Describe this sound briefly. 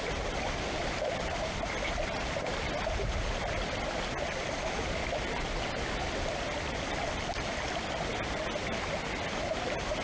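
Shallow river water running faintly and steadily over a weedy bed.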